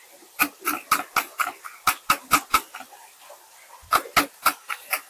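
A knife chopping on a cutting board at about four strokes a second: a run of about nine sharp chops, a pause of over a second, then another run starting near the end.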